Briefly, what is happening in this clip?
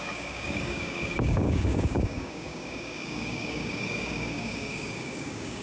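Long Island Rail Road Kawasaki M9 electric multiple-unit train pulling into the platform.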